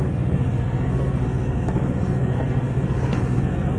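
Diesel locomotive engine idling while stopped at a station platform: a steady low drone.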